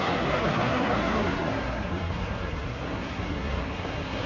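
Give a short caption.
Steady wind and sea noise: wind on the microphone over the wash of water, with a low rumble and no distinct events.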